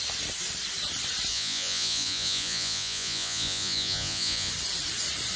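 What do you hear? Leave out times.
A huge flock of starlings calling all at once from trees, a dense unbroken chorus of high, squeaky chatter.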